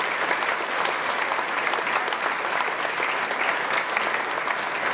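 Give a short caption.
Large audience clapping steadily.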